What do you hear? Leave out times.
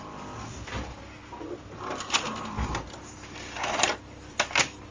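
A Sharp VC-H710 VHS VCR unloading and ejecting a cassette: its mechanism whirs and clicks.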